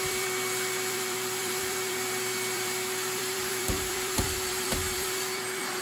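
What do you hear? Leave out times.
A small electric blower fan running steadily, with a constant whir and a steady hum.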